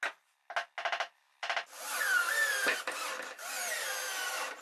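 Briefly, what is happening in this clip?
Cordless screwdriver driving screws into pine boards.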